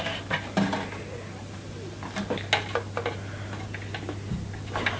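Irregular small clicks and taps of plastic being handled as clear plastic tubing is fitted onto a plastic toy volcano model, over a steady low hum.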